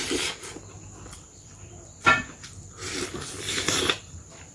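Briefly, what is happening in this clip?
Mouth sounds of eating rice and pork by hand.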